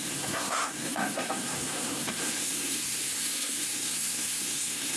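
Vegetables stir-frying in oil in a frying pan, a steady sizzle, with a few short knocks and clinks of the pan about a second in.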